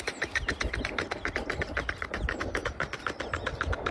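Wind buffeting the microphone, an uneven low rumble, with a rapid run of small clicks at about ten a second.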